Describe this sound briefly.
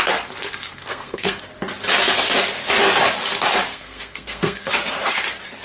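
A cardboard shipping box being opened by hand, its tape and packing material torn and crumpled in an uneven run of crackling rustles.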